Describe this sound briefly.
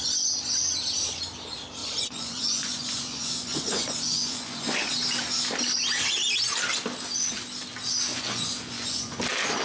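Birds chirping over the steady hum of an air-conditioning unit, with knocks and crinkling plastic wrap as the boxed electric scooter is handled and lifted out.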